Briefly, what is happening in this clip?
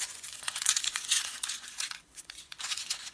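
Foil wrapper of a Kinder Surprise chocolate egg being peeled off by hand: a run of quick, irregular crinkles and crackles.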